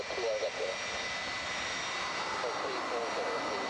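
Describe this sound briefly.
Boeing 757-200's Rolls-Royce RB211-535E4B turbofan engines running at low taxi thrust as the airliner rolls slowly onto the runway: a steady roar with a high whine.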